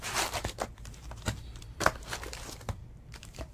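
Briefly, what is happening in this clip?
Plastic wrap and foil trading-card pack wrappers crinkling and tearing as a hobby box of baseball cards is unwrapped and its packs are handled and ripped open. Sharp taps and clicks from handling the cardboard box come through the first part.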